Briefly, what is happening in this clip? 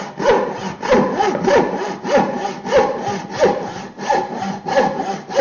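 Wooden-framed turning saw cutting a curve through a pine board by hand.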